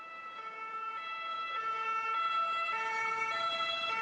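Two-tone ambulance siren, the French "pin-pon" type, switching between a low and a higher note about every half second and growing louder as it approaches.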